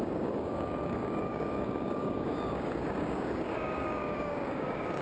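Wind rushing over the camera microphone during a tandem parachute descent under an open canopy, a steady loud rush. A faint, high held tone comes through twice, about a second in and again about four seconds in.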